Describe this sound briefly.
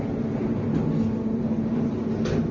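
A moving train's running noise.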